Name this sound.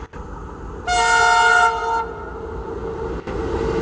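freight train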